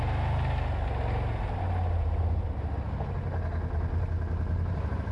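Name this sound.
ATV engine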